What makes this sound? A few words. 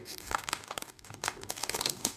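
booster pack wrapper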